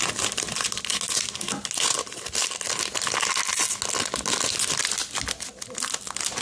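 Foil Pokémon booster pack crinkling in the hands and being torn open, a dense run of crackles throughout.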